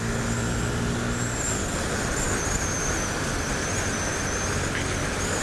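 Honda CB300 single-cylinder motorcycle riding at road speed, with wind rushing over the microphone. The engine's steady note fades under the wind noise after about a second and a half.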